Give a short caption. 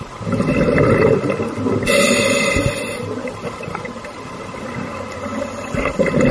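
A scuba diver breathing through a regulator underwater.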